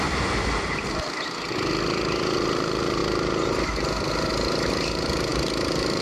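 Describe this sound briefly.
Onboard sound of a rental kart's Honda 270cc single-cylinder four-stroke engine under racing throttle. Its pitch rises on the straights and dips briefly several times as the driver lifts for corners.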